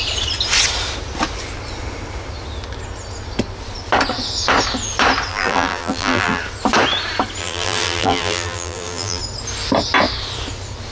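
A small hatchet driven into a lime-wood log by striking the back of its head with a round lime-wood log used as a club: a run of about ten sharp wooden knocks, unevenly spaced, starting about three and a half seconds in, as the log is split into carving blanks.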